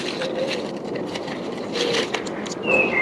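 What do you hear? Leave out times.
Birds chirping faintly in short runs of twittering calls over a steady low background noise.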